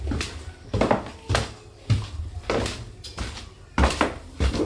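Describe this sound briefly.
Footsteps climbing a flight of stairs in a house.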